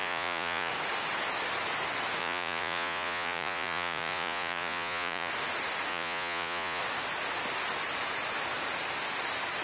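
A steady, even hiss with nothing else standing out: the recording's background noise, unchanged throughout.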